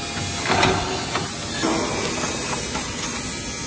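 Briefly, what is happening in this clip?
Aluminium folding stage frame being handled: a few light metal clicks and knocks from the legs and fittings.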